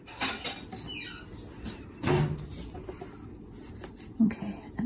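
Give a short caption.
Pencil scratching on drawing paper in short strokes.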